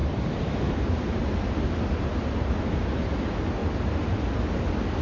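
Waterfall cascade: falling water rushing steadily, without a break.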